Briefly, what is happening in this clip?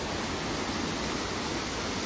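Fast mountain stream rushing and splashing over boulders below a waterfall, a steady, even rushing noise.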